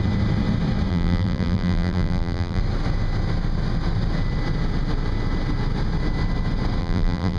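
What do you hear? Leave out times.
Helicopter engine and rotor noise heard from inside the passenger cabin in flight: a steady low drone with a thin high tone above it.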